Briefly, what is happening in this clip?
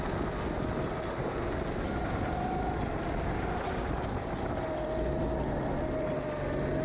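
Sodi racing kart's engine, heard from the driver's seat, its revs rising and falling as it is driven through the corners.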